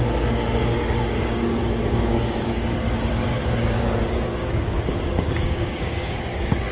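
A steady low mechanical hum over a rumbling noise bed, with a couple of faint clicks near the end.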